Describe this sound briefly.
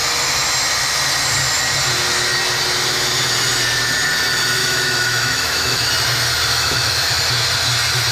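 Circular saw cutting a board.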